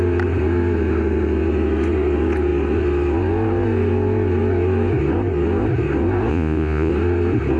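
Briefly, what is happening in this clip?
Kawasaki KLX300 dirt bike's single-cylinder four-stroke engine running under way.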